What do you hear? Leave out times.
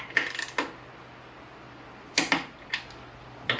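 Click-type torque wrench on a motorcycle front brake caliper mounting bolt: a series of sharp, irregular metallic clicks as the ratchet works and the bolt is brought up to 23 Nm.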